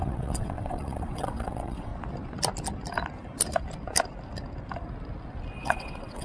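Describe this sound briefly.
Road noise from riding along an asphalt road.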